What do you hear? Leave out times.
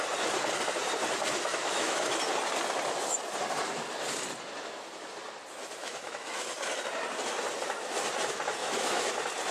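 Amtrak passenger train cars, bilevel Superliners among them, passing close at speed: loud rushing and wheels clattering over the rails.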